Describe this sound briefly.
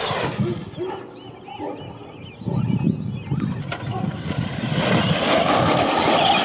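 Electric radio-controlled trucks driving on loose dirt: brushless motors whining as the tyres spin and scrabble over dirt and gravel.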